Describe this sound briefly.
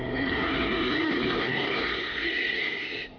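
A turning tool scraping and cutting ash on a spinning wood lathe, thinning a cup to a thin wall.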